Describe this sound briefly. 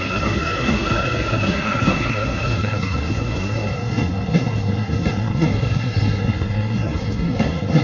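Korail's old resistor-controlled ('신저항') Line 1 electric commuter train running past along the platform: a steady rumble with many wheel clicks over the rails.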